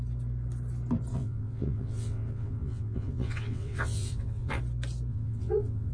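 Sheets of paper being handled on a desk: glued cardstock pressed down and slid across scrapbook paper with brief rustles, and a few light knocks on the desktop, over a steady low hum.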